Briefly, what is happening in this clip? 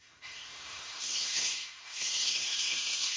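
A power tool working wood in several long passes.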